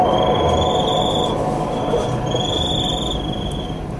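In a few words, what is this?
helicopter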